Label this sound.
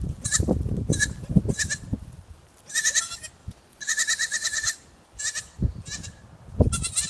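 goat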